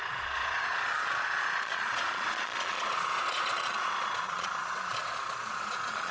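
Battery-powered remote-control toy car's small electric motor and gears running with a steady whir as it drives across a hard floor, dropping off near the end.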